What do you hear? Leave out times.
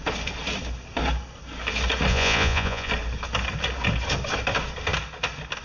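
A rag rubbing and scrubbing the plastic elevator of a Fisher-Price toy garage, with a coat sleeve brushing against the microphone. The rubbing comes with many small clicks and a low rumble.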